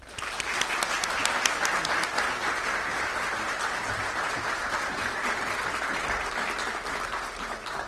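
Seated audience applauding, steady clapping from many hands that starts about half a second in and fades out near the end.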